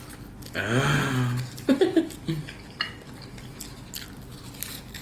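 A person chewing a crisp fried crab rangoon with small mouth clicks. About a second in comes a drawn-out hum of the voice, followed by a few short loud sounds.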